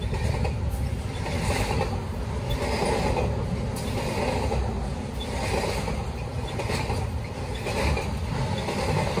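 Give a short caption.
Double-stack container freight train's well cars rolling past close by, the wheels clattering on the rails in a repeating beat.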